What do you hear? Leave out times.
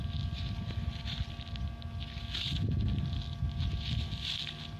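Gloved fingers scraping soil and rubbing dirt off a freshly dug coin: a run of soft scratchy rustles.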